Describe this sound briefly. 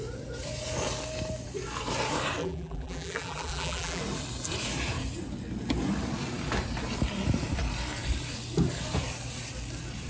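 Scrambled egg and diced Spam sizzling in hot oil in a metal pot. The hiss swells and fades as a silicone spatula stirs and scrapes through it, with a few light knocks against the pot.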